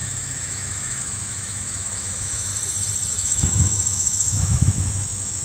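Steady, high-pitched trilling of a chorus of insects in summer woodland. Two brief low thumps come near the middle.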